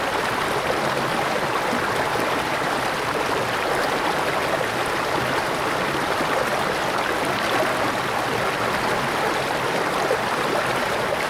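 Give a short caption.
Fast-flowing freshwater creek rushing steadily: an even wash of moving water with no separate splashes or events.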